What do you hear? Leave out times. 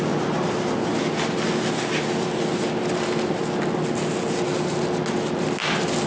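Paper towel wrapping rustling and crinkling as it is handled and unwrapped by hand.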